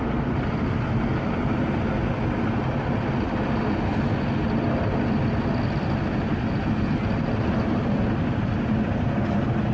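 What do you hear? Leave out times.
A train rolling past on the rails.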